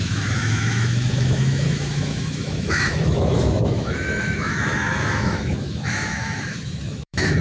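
Kittens mewing several times in short, high, arching calls, with two short harsh crow caws, about two and a half seconds in and near the end.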